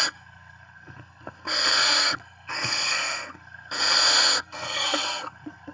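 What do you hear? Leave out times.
Barn owl chicks giving their rasping, hissing 'snoring' calls, the food-begging call of barn owl nestlings.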